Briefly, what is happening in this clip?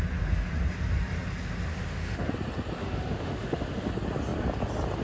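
Wind buffeting the microphone aboard a moving boat, a heavy low rumble.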